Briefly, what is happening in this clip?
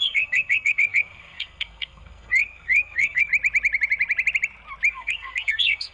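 White-rumped shama (murai batu) singing in long rapid-fire runs of quick repeated notes, the 'tembakan' phrases, with short pauses between them.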